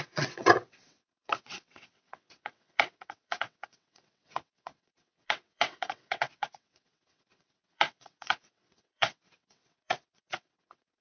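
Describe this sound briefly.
Scattered light clicks, taps and rustles of hands handling kitchenware on a wooden rolling board: a plate set down and dough pressed into dry flour. The sounds come in irregular clusters with short silences between them.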